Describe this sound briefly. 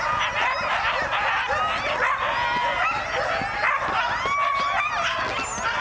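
Many harnessed sled dogs (huskies) barking and yipping at once in a dense, continuous chorus of high yelps.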